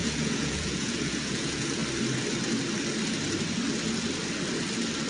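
N gauge model train running along the layout track: a steady motor hum with the rumble of its wheels on the rails.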